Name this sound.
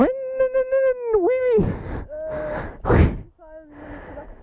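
human voice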